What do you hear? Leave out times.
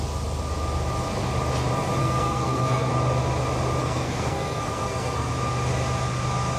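A loaded coal train rolling past, with steady wheel and car noise.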